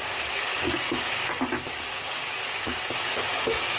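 Beef pieces sizzling as they are browned (kosha) in ginger-garlic paste in an aluminium pot, with a wooden spatula stirring and knocking against the pot a few times.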